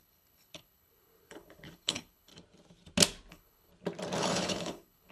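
Light clicks of 3D-printed PLA parts against steel pins and ball bearings as a cycloidal reducer's disc is fitted back in place, then a rapid rattling lasting about a second near the end, as the disc and bearings move against each other.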